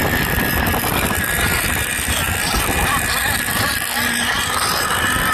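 Wind buffeting the microphone hard, over the distant whine of nitro-engined RC hydroplanes racing on the water.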